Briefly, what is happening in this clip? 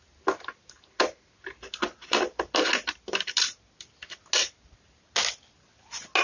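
Irregular clicks, scrapes and a few sharper knocks of a plastic d.light solar lantern housing being handled and unscrewed with a thin screwdriver.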